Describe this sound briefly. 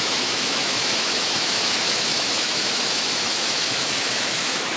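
A waterfall and the rocky mountain stream below it, rushing steadily as a constant, even hiss of falling and running water.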